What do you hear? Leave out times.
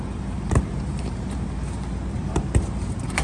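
A crane's engine running steadily as it lowers a steel I-beam.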